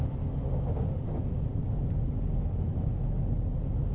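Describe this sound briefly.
Running sound of a JR Kyushu 817 series electric train heard from inside the car: a steady, loud rumble of wheels on rail with no rise or fall in pitch.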